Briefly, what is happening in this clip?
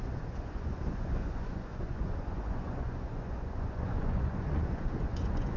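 Wind buffeting the microphone: a loud, rough low rumble that rises and falls without a break.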